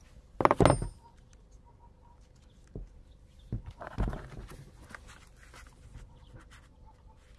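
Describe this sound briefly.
Irregular metallic clicks and rattles of the saw chain and guide bar of an Alpina A 305 chainsaw being handled and fitted.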